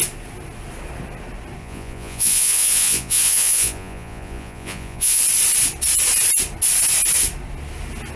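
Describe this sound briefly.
Compressed-air paint spray gun spraying clear coat onto a car bumper, triggered in passes.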